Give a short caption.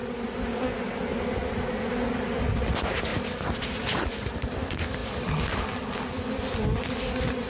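Honeybee swarm buzzing: a steady hum of many honeybees flying around the opened hive cavity, with a few short knocks.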